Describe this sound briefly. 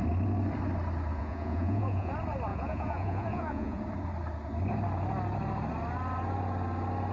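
Mud-bogging Jeep's engine revving hard, over and over, as its oversized tyres spin and churn in deep mud. The Jeep is stuck and not moving.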